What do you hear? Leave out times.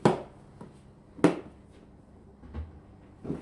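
Dishes and kitchen utensils clattering and knocking as they are handled at the sink and dish rack.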